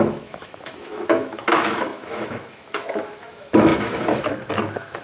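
Handling noise of plastic purifier parts being picked up and moved: rustling and clattering with several sharp knocks, the loudest about three and a half seconds in.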